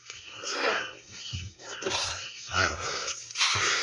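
Footsteps crunching and rustling through dry leaf litter in uneven, repeated swells.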